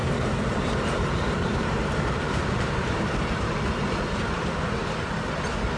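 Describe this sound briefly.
Pakistan Railways diesel locomotive running with its train of passenger coaches through snow: a steady rumble of engine and rolling stock that slowly grows fainter.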